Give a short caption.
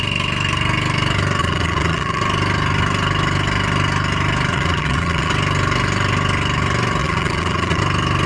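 The small engine of a motorized outrigger fishing boat running steadily at an even speed.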